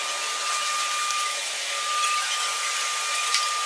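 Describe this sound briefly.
A machine runs in the background with a steady high whine and hiss. Over it come scattered clicks and taps as metal tubes, bolts and nuts are handled and fitted into a steel frame.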